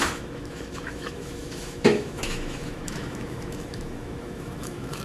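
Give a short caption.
A plastic knife scraping and tapping on a disposable plate.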